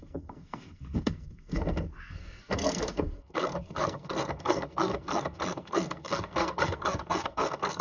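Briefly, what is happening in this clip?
Ratchet wrench with a 14mm socket clicking as it backs out the seatbelt's C-pillar bolt.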